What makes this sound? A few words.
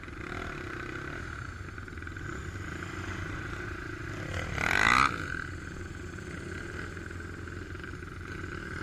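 ATV engine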